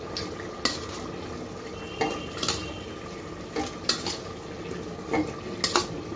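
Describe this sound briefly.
Steel bowl and utensils clinking against an aluminium pressure cooker as pieces of boiled beef liver are tipped and scraped in: about half a dozen sharp, scattered clinks. Under them the masala fries softly in oil.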